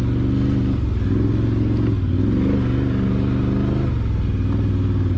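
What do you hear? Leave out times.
ATV engine running while riding a trail, its pitch rising and falling with the throttle.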